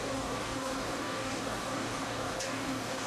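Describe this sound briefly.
Steady mechanical hum of a powered-up Cincinnati-Milacron 18C CNC turning center standing at idle with its spindle stopped, carrying a constant whine.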